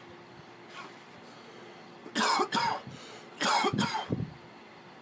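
A man coughing hard after a hit from a cannabis joint. It comes in two fits of several harsh coughs, about two and three and a half seconds in, then two lighter coughs near the end.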